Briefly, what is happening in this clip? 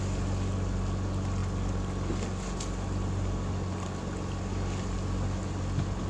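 Small motorboat's engine running steadily at an even cruising speed, mixed with rushing wind and water noise.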